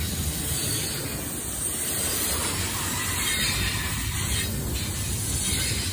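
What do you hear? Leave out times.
Double-stack intermodal freight cars rolling past close by: a steady rumble and rattle of steel wheels on rail.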